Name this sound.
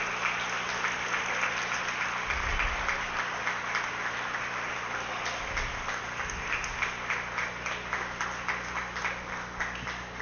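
crowd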